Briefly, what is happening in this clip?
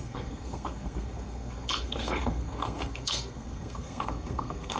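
Close-miked chewing and wet mouth smacks from eating seafood boil, with irregular sharp clicks and crackles scattered throughout, some louder than others.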